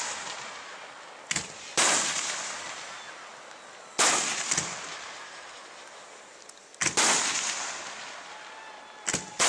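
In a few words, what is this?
fireworks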